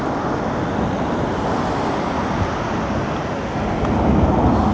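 Steady rush of road traffic from the surrounding streets, swelling briefly about four seconds in as a vehicle goes by.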